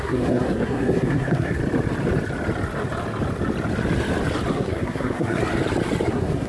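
A small motorboat's engine running, its whine wavering up and down in pitch, under steady wind noise on the microphone.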